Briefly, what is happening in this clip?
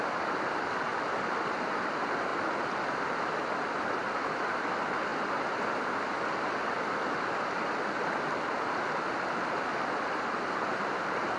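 Shallow, rocky river babbling steadily as it flows over stones, an even, unbroken rush of water.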